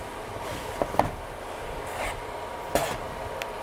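A few light knocks as a wooden bench frame is handled and lifted off its seat board, with a steady background noise throughout: two knocks about a second in and another about three seconds in.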